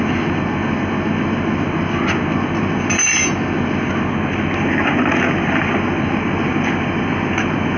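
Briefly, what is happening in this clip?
A grass broom sweeping ash and dirt across a concrete floor, over a steady background hiss.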